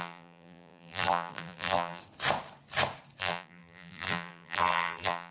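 Kitchen knife slicing through a bunch of green onions onto a wooden cutting board: a steady run of about nine crisp cuts, roughly one every half to two-thirds of a second.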